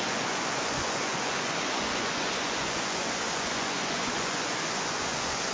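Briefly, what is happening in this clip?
A tall waterfall plunging down a rock face: a loud, steady rush of falling water.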